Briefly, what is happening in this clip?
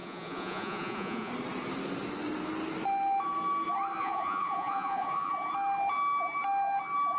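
Fire engines pulling out on an alarm: a diesel engine revs up.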